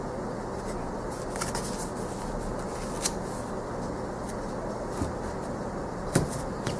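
Tarot cards being handled and laid on the card piles: soft sliding of card stock with a few light taps and clicks, the sharpest near the end.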